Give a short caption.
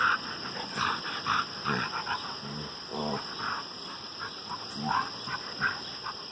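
A dog rolling on its back in the grass, its body scuffing and rustling against the grass and dirt in irregular bursts, with a few short low vocal sounds from the dog in between.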